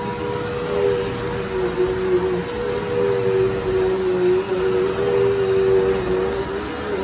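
Corded upright vacuum cleaner running steadily on a rug, its motor whine wavering slightly in pitch.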